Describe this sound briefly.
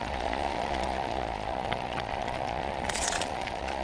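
Sound-design soundtrack of a projection-mapping show: a steady noisy texture scattered with many small crackling clicks.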